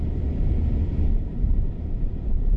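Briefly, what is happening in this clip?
Steady low rumble of a moving vehicle, heard from inside as it drives along a road.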